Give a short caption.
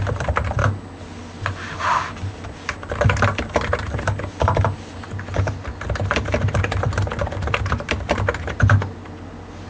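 Typing on a computer keyboard: runs of rapid key clicks broken by short pauses.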